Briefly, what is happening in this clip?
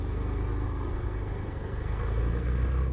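A vehicle's engine running on the move: a steady deep rumble with an engine note that slowly shifts in pitch.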